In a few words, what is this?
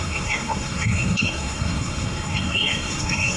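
bird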